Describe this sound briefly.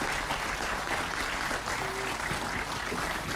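Audience applauding.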